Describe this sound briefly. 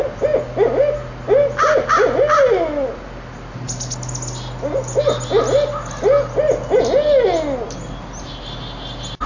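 Barred owl hooting in three bouts of rhythmic hoots, each ending in falling, drawn-out notes: the 'who cooks for you' call.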